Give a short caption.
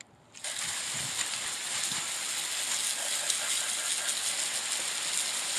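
Garden hose spray nozzle jetting water onto crystals and rocks on a wire-mesh sifting screen.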